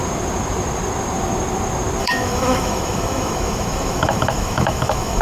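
Honeybees around open hives, with one sharp click about halfway through and a quick run of light clicks and knocks near the end from hive equipment being handled.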